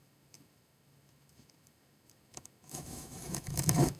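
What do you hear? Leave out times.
Budgerigar husking seeds from a palmful of seed: scattered small crisp clicks.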